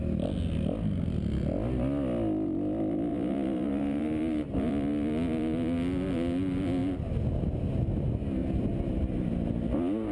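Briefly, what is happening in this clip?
A 2012 Kawasaki KX250F's single-cylinder four-stroke engine revving hard, its pitch climbing and dropping again and again as the rider shifts and rolls off around a motocross track, heard from a helmet-mounted camera.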